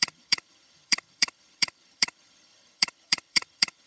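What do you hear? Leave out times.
Computer mouse button clicking repeatedly.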